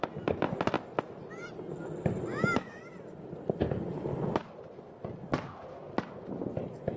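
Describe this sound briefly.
Aerial fireworks bursting.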